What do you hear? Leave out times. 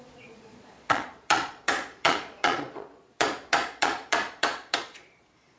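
A chisel struck with a mallet, chopping into white oak.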